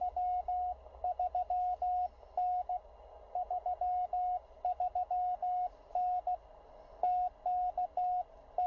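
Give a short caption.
Morse code (CW) tone of about 700 Hz from an HF transceiver, keyed in dots and dashes.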